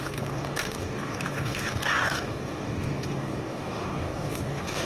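Light clicks of a wooden stick against a paper milk carton as a baked milk-ring snack is dipped in the milk and lifted out. There is a brief rustling crunch about two seconds in, over a faint steady hum.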